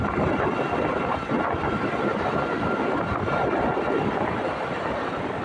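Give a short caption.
Steady rush of wind and road noise from a motorcycle moving along a road.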